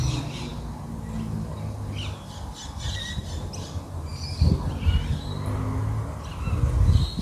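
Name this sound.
bird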